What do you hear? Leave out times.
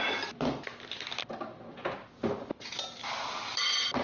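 Baking prep with glass mixing bowls: spoons and utensils clinking against the glass and containers knocked down on a stone countertop, in a string of short, irregular clinks and knocks.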